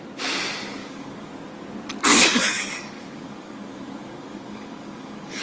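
Two soft breaths close by, then a single loud sneeze about two seconds in, and one more breath near the end.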